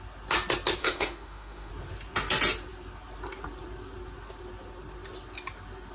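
A raw hen's egg cracked against a glass bowl: five quick sharp taps on the shell, then a cluster of cracks about two seconds in as the shell breaks.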